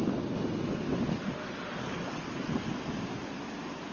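Wind rumbling on the microphone of a camera mounted on a moving bicycle, over the noise of city street traffic.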